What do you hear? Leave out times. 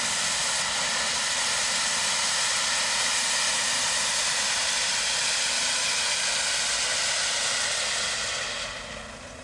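Three Weco Vesuv ground fountains burning together.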